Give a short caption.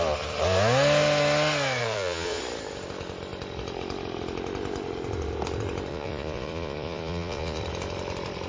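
Stihl two-stroke chainsaw revving up and down in repeated throttle bursts while cutting fallen branches.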